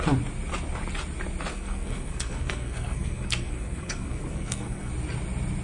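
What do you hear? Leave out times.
Close-up eating sounds: wet chewing and mouth clicks as a man eats rice, noodles and potato by hand.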